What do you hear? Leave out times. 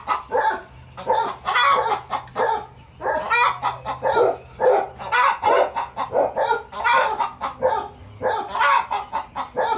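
Rhode Island Red hen cackling loudly, in quick runs of short repeated calls: an alarm cackle at barking dogs.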